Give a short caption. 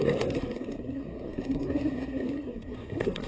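Mountain bike running fast down a dirt trail: a steady rumble of tyres on dirt, broken by knocks and rattles as the bike hits bumps.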